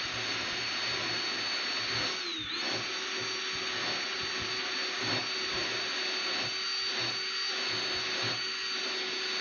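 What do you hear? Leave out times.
Cordless drill spinning a coarse wire cup brush against the live edge of a reclaimed wood board, stripping off the bark: a steady motor whine.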